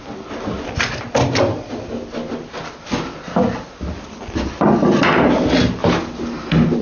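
A series of knocks and clatters, with a longer, louder scraping rustle about five seconds in.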